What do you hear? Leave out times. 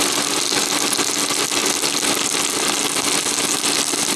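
Asparagus spears sizzling in avocado oil in a nonstick frying pan over medium-high heat: a steady hiss with many small pops and crackles.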